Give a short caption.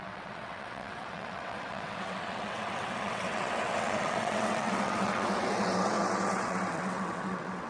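Four-engine Boeing 747 jet engines running as the jumbo rolls down a wet runway under power, throwing spray.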